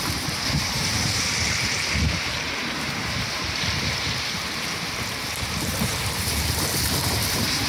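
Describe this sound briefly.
Steady hiss of falling rain.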